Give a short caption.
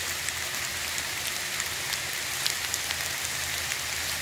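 Steady rain falling through the tree canopy onto leaves and leaf-covered ground, with scattered single drips ticking.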